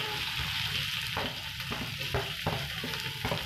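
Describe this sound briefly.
Sliced spring onions sizzling in hot oil in a wok, stir-fried with a metal spatula that repeatedly scrapes and clicks against the pan.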